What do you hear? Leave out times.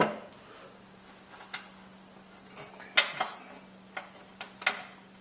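Steel transmission pan and its loosely fed-through bolts clinking and knocking against the transmission as the pan is fitted up into place and the bolts are worked into their holes by hand. Irregular metallic clicks and knocks.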